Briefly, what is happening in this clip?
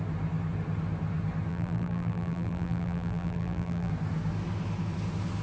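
Fishing boat's engine running at a steady speed, a constant low drone heard from inside the boat's cabin.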